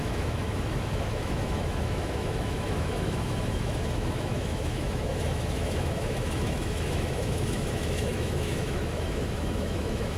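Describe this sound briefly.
Steady road and engine rumble of a car driving, heard from inside its cabin, with a diesel freight train running alongside.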